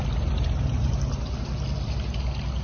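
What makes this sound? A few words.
pond water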